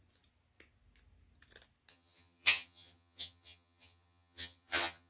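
Scattered light clicks and crinkles of a small plastic-wrapped eyeshadow pan being unwrapped and handled, with a sharper click about two and a half seconds in and another near the end.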